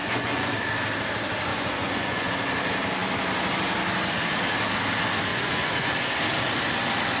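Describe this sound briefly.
Tractor engine of a large red Massey Ferguson running as the tractor drives slowly past at close range.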